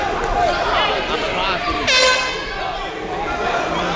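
A single loud horn blast about halfway through, starting suddenly and fading over about half a second: the signal for the end of a round in an amateur boxing ring. Crowd voices run underneath.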